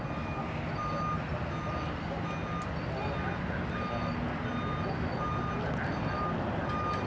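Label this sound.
backup alarm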